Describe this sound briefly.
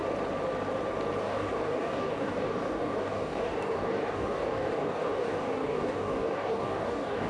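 Jabiru light aircraft's engine running at idle while the plane taxis on grass, its propeller turning slowly.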